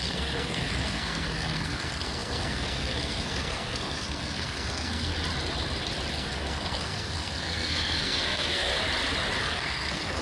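Police vehicles driving past on a rain-soaked street, their tyres hissing on the wet road under steady rain. The hiss swells about seven and a half seconds in as another vehicle goes by.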